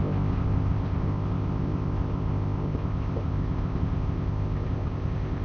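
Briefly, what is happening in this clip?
Steady road and engine rumble of a moving car heard from inside the cabin, with a constant low hum.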